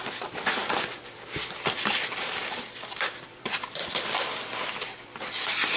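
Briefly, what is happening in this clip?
Cardboard box and its packing being handled and opened by hand: irregular scrapes, rustles and light taps.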